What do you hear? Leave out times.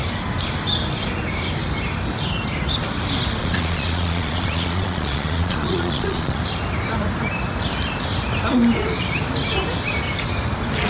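Birds chirping many short notes over a steady outdoor background.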